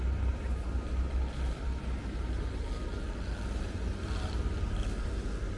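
Outdoor city street background noise: a steady low rumble.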